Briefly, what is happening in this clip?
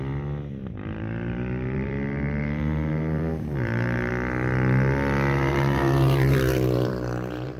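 Motorcycle engine revving and accelerating.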